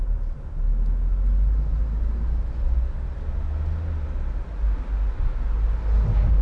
all the mornings of the ... - jan 17 2013 thu